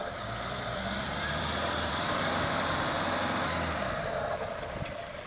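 Nissan Navara pickup's engine held under steady throttle as the truck pushes through deep mud, over a steady hiss. The engine note falls away about three and a half seconds in.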